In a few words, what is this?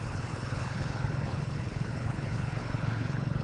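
engine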